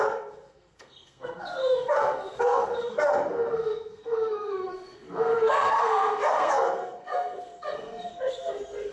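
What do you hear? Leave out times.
Shelter dogs barking in their kennels: a run of about five sharp barks.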